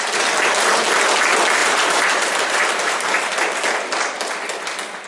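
Audience applauding, starting all at once and dying away near the end.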